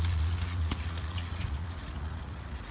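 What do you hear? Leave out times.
Gray water draining from an RV holding tank through a sewer hose into a ground drain, a low rushing flow that gets gradually quieter.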